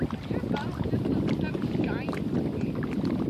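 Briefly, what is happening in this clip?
Wind buffeting the microphone, a steady low rumble over open water.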